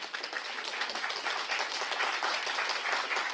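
Audience applauding, many hands clapping in a dense, steady stream of overlapping claps.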